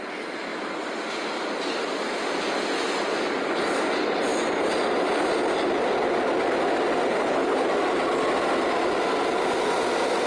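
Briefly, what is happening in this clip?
New York City Subway R62A cars running through an underground station: a steady loud rumble of steel wheels on rail.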